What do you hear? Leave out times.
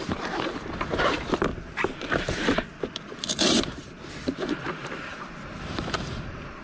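A zip on a padded laptop sleeve pulled open in several short strokes, with scraping and rustling as the sleeve and the laptop inside are handled.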